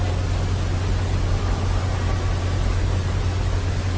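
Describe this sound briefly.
Steady hiss with a low steady hum underneath, the noise floor of the recording microphone.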